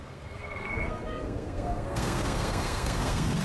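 A swelling rush of noise over a low rumble that grows louder, turns brighter about halfway through and peaks just before it drops away near the end.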